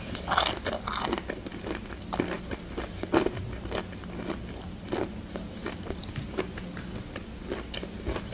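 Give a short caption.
Close-miked chewing of a pan-fried pelmeni dumpling: an irregular run of short mouth clicks and bites.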